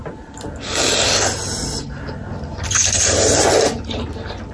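Chicken thukpa noodles being slurped, in two long slurps of about a second each, the second a little louder.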